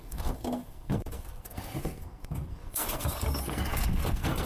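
Metal wire dog crates rattling and knocking as dogs are let out, with paws scrambling on the pickup bed. A denser burst of rattling starts about three seconds in.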